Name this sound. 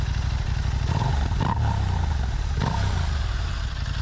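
motorcycle engine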